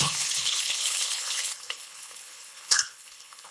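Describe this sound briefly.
Sliced onions and cumin seeds sizzling as they fry in hot oil in a pot, stirred with a spoon that knocks and scrapes against the pot.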